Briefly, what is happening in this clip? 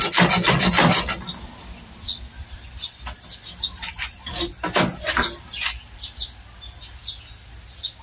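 Hacksaw cutting through the steel hub of an old electric fan's wire guard.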